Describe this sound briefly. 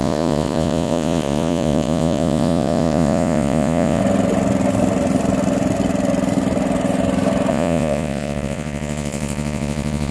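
Small stationary engine of a wooden river boat running steadily under way.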